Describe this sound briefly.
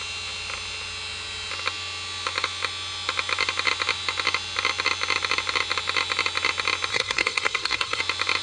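Seagate ST51080N 1 GB SCSI hard drive spinning up: a rising whine that levels off into a steady hum.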